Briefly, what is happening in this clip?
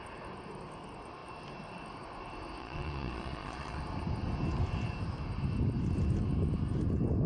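Airbus A330-900neo's Rolls-Royce Trent 7000 turbofans running as the airliner rolls down the runway, with a thin high whine over a steady rumble.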